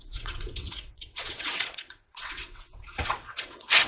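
Thin Bible pages rustling as they are handled and turned, a string of short, irregular papery rustles, with a cough right at the end.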